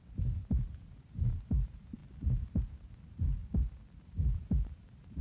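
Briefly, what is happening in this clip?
Low thumps repeating steadily in an even, heartbeat-like pulse, with no other sound over them.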